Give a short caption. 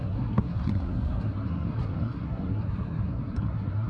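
Cabin noise by the wing of an Airbus A350-900: a steady rumble of airflow and its Rolls-Royce Trent XWB engines on final approach.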